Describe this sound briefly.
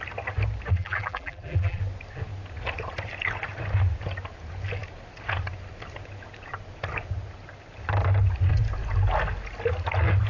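Small swells lapping and slapping against a floating longboard close to a camera mounted on its nose, with irregular sloshing splashes over a deep rumble.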